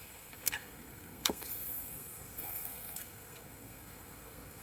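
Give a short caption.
Fishing tackle handled during a cast and retrieve with a spinning rod and reel: three sharp clicks.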